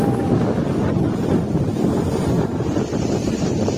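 Strong wind buffeting the microphone in a loud, rough, continuous rumble, with storm waves surging and breaking against a seawall underneath.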